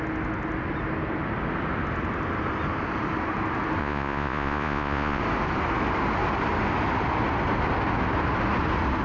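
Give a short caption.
Boeing 787-8 Dreamliner's GEnx-1B jet engines running at high power as the airliner rolls down the runway: a steady jet roar that grows slowly louder as it nears.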